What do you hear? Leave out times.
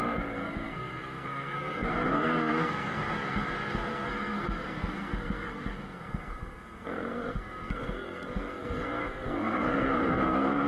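A 2014 Honda CRF250R's four-stroke single-cylinder engine revving up and falling back again and again as the bike is ridden hard on a dirt motocross track. Sharp knocks and rattles come through from the bumps.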